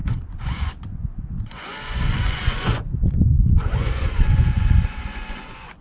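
Cordless drill run in two bursts, about a second and then about two seconds long, drilling or driving screws through a track mount into the kayak's plastic deck. The second burst's whine rises in pitch, then holds. A few light handling clicks come before the first burst.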